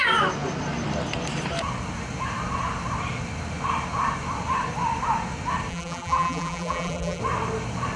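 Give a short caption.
Kitten trapped in a sewer drain, crying.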